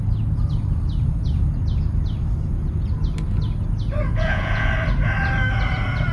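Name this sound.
rooster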